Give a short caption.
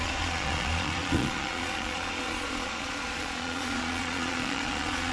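Dual-action orbital polisher with a foam pad running steadily on car paintwork, a continuous motor whine.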